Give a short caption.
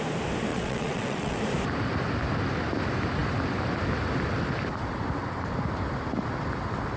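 Loud, steady rushing noise of a heavy rainstorm and floodwater, with wind, changing abruptly several times as one clip cuts to the next.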